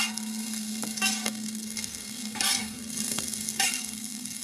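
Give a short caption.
Chowmein noodles stir-frying on a large flat tawa: a steady sizzle.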